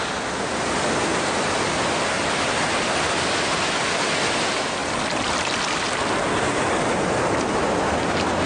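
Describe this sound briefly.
Ocean surf.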